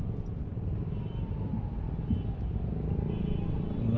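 Steady low rumble of outdoor background noise, with faint high-pitched tones about a second in and again near the end.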